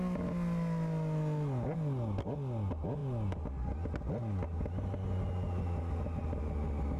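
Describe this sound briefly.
Motorcycle engine accelerating hard through the gears: the pitch climbs and drops back at each upshift.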